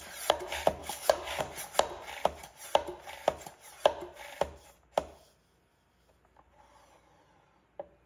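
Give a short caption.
Hand-operated plunger oil extractor pump being stroked to draw engine oil up through the dipstick tube of a Sea-Doo RXT 215 into its plastic reservoir.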